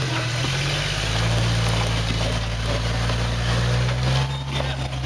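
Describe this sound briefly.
Jeep engine running at crawling speed, its revs rising and falling several times as it works the lifted Jeep up over rocks.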